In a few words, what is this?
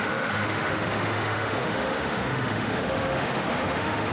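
road traffic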